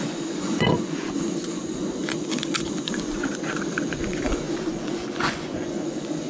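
An egg cracked with one sharp crack about half a second in, followed by a few lighter clicks as it is opened into a small frying pan, over the steady hiss of a lit canister gas camping stove.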